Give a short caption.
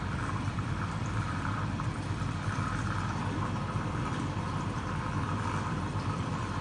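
Steady low mechanical hum of running aquarium equipment, with a few faint clicks.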